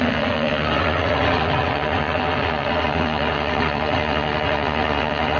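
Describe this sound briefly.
Komatsu PC195-8 excavator's diesel engine running steadily, a loud even drone.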